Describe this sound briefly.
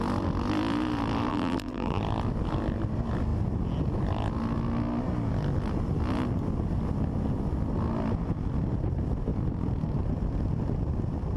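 Dirt bike engine from the rider's own motocross bike, revving up and down repeatedly as the throttle is worked over the jumps and turns, with a rush of noise underneath.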